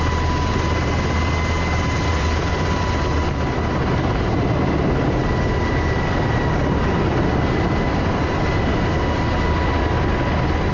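Helicopter in flight heard from inside its cabin: a loud, steady din with a deep hum and a constant high-pitched whine.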